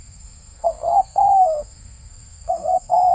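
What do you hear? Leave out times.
Spotted dove cooing.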